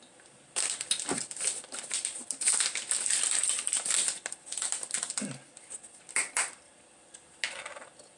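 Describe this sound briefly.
Plastic juice bottle being handled, opened, poured from and capped.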